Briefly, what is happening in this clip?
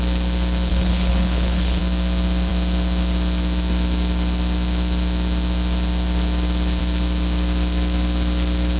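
Steady electrical mains hum with its stack of overtones, over a constant hiss, with no other sound and no change throughout.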